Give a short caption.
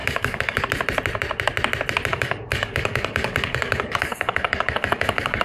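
Fast typing on a custom Portico mechanical keyboard fitted with lubed and filmed Tecsee Oreo linear switches, AKKO Silent Cherry keycaps and PE foam and tape mods: dense runs of keystroke clacks, broken by a few short pauses.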